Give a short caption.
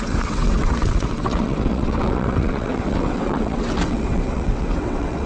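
Mountain bike riding down a dirt trail: tyres rumbling and crunching over the ground, with frequent rattling knocks from the bike as it hits bumps.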